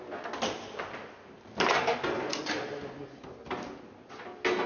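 Foosball in fast play on a Garlando table: the ball and the plastic men clack, and the steel rods knock as they are shot and blocked, with a sharp hit about every second. The loudest hits come about one and a half seconds in and again about four and a half seconds in.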